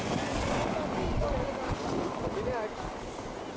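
Wind rumbling on the microphone, with a brief hiss of a snow tube sliding off across packed snow in the first second, and faint voices.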